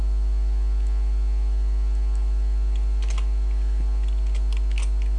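Steady electrical mains hum with a ladder of overtones, and a few faint computer keyboard clicks in the second half.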